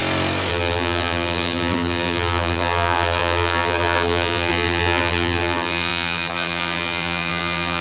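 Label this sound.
demolition hammer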